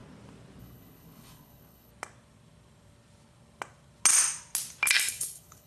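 Small metal parts of an OS 46AX II two-stroke model engine clinking and rattling in the hands as the front ball bearing is pressed out of the housing. There are a few single sharp clicks, then a quick flurry of metallic clinks about three and a half seconds in, and another near the end.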